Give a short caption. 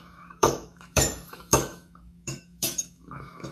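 Metal fork clinking and scraping against a ceramic dinner plate as food is scooped up: about a dozen short, sharp clinks at irregular intervals.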